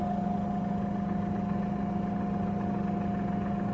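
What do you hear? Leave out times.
Iveco Cursor 8 straight-six CNG engine of a Solaris Urbino 12 city bus idling steadily, heard from inside the passenger cabin as an even hum.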